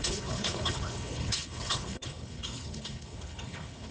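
Metal spatula clinking and scraping on a flat-top hibachi griddle as fried rice is stirred and sizzles, several sharp strikes in quick succession. About two seconds in the clinking stops abruptly, leaving a low steady hum.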